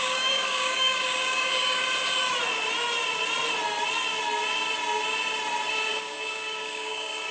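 Crown order picker's electric hydraulic pump motor running the mast, with the operator platform raised high: a steady whine that drops slightly in pitch and wavers about two and a half seconds in, then eases a little in level near the end.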